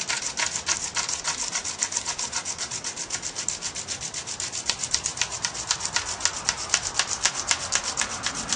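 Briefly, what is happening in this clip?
Friction-fire hand drill: a semi-green Jerusalem artichoke spindle spun back and forth between the palms, its tip grinding into a balsam fir hearth board with a rapid, rhythmic hissing rub.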